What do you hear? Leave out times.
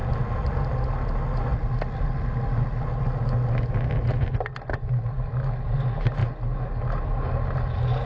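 Wind rushing over the microphone of a camera mounted on a racing bicycle riding at speed in a pack, with a steady hum from the tyres and drivetrain and scattered clicks and rattles.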